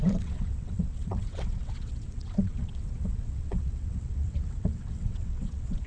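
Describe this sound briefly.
Kayak-mounted action camera picking up a steady low wind rumble, with scattered knocks and bumps on the kayak while a hooked redfish is fought on a fly rod and netted. A few short hissing bursts.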